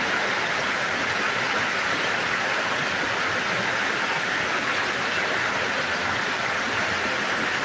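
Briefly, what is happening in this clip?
Steady rain falling, an even hiss with no breaks or changes.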